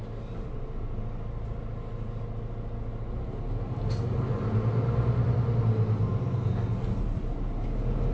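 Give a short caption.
Mercedes-Benz Citaro 2G articulated bus engine running with a steady low drone.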